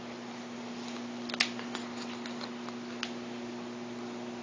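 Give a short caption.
Steady low electrical hum of running aquarium equipment.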